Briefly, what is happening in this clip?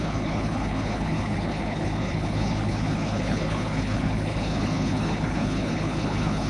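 Kubota mini excavator's diesel engine running steadily.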